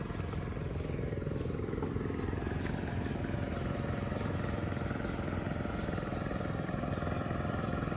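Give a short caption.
Outdoor rural ambience.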